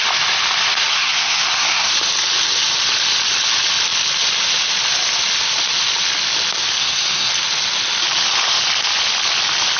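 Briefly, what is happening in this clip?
Beef ribs frying in a large pot, a steady sizzling hiss with a few sharp pops.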